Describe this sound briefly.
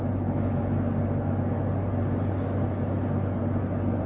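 Steady low hum with an even background hiss, unchanging throughout; no distinct handling sounds stand out.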